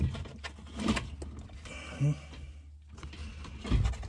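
Irregular clicks, knocks and scraping from the plastic fuel pump sender assembly of a Volvo 940 being worked by hand in the fuel tank opening. Its top has broken off, and the loose pieces are being pulled apart. A steady low hum runs underneath.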